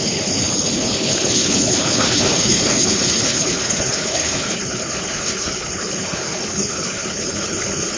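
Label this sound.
noise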